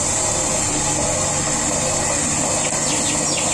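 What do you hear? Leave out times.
Sugar syrup simmering gently in a stainless steel pot, a faint steady bubbling hiss with a constant high-pitched hiss over it. The syrup is being cooked only until it turns sticky to the touch.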